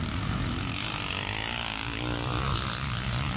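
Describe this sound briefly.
Several motocross dirt bikes racing, their engines revving up and down with throttle and gear changes.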